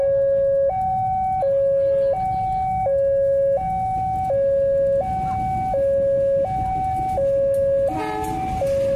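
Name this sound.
level crossing alarm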